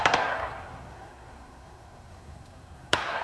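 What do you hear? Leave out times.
Gunshots from small arms in an irregular string: single shots and quick pairs and triples, about ten in all, each trailing off in a long echo.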